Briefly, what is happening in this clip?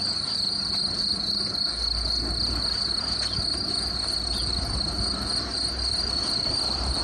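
A steady, high-pitched insect trill, pulsing evenly, over light rain with scattered drip ticks.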